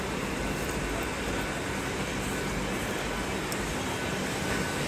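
Steady low rumble and hum of a large railway station platform under its train shed, with trains standing at the platforms.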